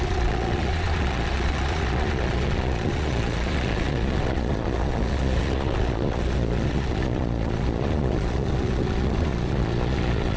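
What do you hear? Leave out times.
David Brown 780's 2.7-litre three-cylinder diesel engine running steadily under load, pulling a two-furrow mounted plough through the soil.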